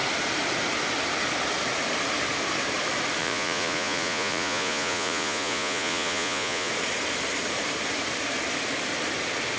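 Steady rush of water pouring over broad rock shelves and boulders in a shallow, cascading waterfall.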